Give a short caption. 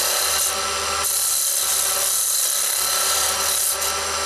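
A Draper mini wood lathe running with a steady motor whine while a hand-held turning tool cuts a spinning wooden spindle.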